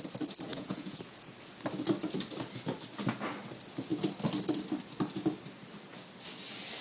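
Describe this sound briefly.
Kitten spinning after her tail on a tile floor: rapid pattering and scrabbling of paws and claws on the tiles, with her collar jingling in a high ring along with the movement.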